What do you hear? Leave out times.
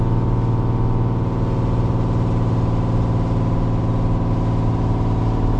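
Scania truck's diesel engine droning steadily in the cab while braking on a long downhill, with the retarder pulled one stage higher to hold the truck's speed.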